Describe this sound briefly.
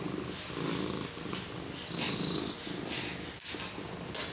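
Domestic cat purring steadily in an even pulsing rhythm, with a few brief rustles.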